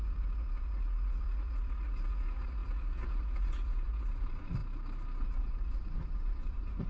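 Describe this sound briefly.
Chenglong truck's diesel engine running steadily as the truck drives, heard from inside the cab.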